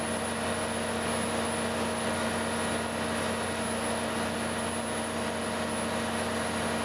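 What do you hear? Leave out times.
300 kW Generac standby diesel generator set running steadily.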